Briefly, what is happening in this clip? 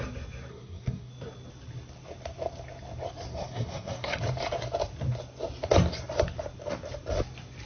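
Kitchen knife cutting up a raw whole chicken on a wooden cutting board: irregular sawing and scraping strokes.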